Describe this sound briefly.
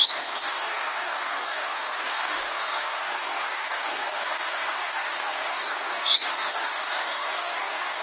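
Outdoor nature-sound recording.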